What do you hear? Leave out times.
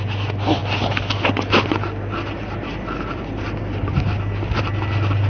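Phone microphone muffled inside a pocket.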